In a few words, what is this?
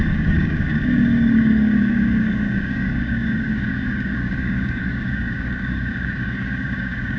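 motorcycle engine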